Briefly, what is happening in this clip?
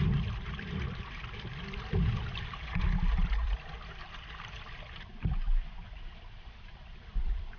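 Shallow creek water splashing and gurgling around a scale RC rock crawler as it drives through the water, with irregular thumps and knocks.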